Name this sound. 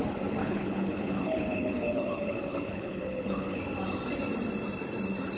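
train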